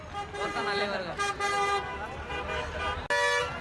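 A vehicle horn gives one short, loud toot near the end, over the chatter of a crowd.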